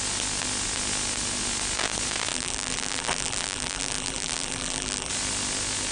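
Steady static hiss with a low hum from an analog FPV video link's audio channel, broken by a cluster of sharp crackles about one and a half to three and a half seconds in.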